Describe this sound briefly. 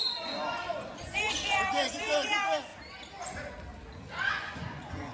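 Basketball game sounds in a large gym: a ball bouncing on the hardwood court among spectators' and players' voices and shouts.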